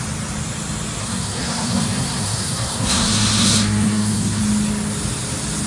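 Airbrush spraying paint: a hissing burst about two and a half seconds in that lasts under a second, and a brief puff at the very end, over a steady low hum.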